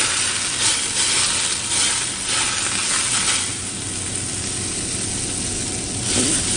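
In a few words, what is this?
frying pan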